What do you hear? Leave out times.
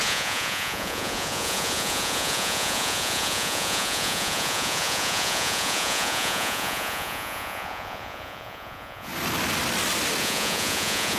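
Tohoku Shinkansen E5/H5-series and E6-series bullet trains passing through at high speed close to the platform, a loud continuous rush of air and wheel noise.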